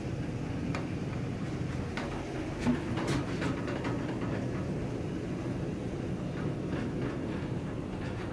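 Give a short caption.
1975 KONE inclined traction elevator cab travelling along its sloping shaft, with a steady rumble and scattered clicks and knocks.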